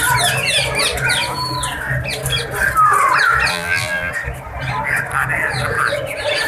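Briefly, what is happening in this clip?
Aviary birds chirping and calling: many short chirps and whistled notes overlap without a break.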